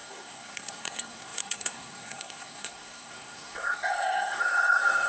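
A rooster crowing once, starting about three and a half seconds in: one long call on held pitches that step slightly down at the end. Before it comes a scatter of faint sharp ticks.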